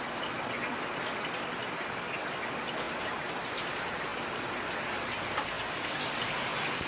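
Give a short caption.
Heavy rain falling steadily, an even hiss with scattered sharp ticks of drops striking close by.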